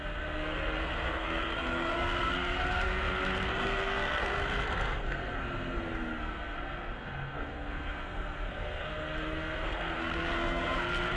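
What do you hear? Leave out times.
Race truck's V8 engine at racing speed, heard from inside the cockpit.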